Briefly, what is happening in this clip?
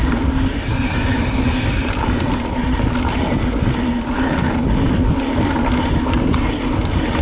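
Mountain bike rolling along a dirt trail: wind buffeting the microphone over the noise of knobby tyres on dirt, with scattered clicks and rattles from the bike.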